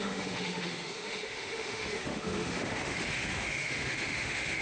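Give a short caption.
Class 92 electric locomotive and its rake of Caledonian Sleeper coaches passing at speed.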